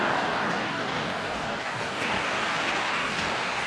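Audience applauding: a steady wash of clapping from a large hall.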